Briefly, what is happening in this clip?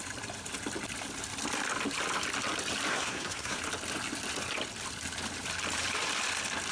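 A stream of water pouring and splashing into a plastic paddling pool, a steady gush that swells louder a couple of times.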